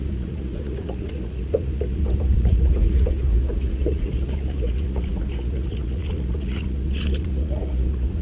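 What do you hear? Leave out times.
Bass boat's bow-mounted electric trolling motor running.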